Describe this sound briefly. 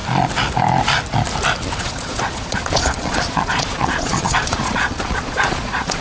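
Miniature schnauzer moving about on a walk, with irregular light clicks and taps of its steps and claws.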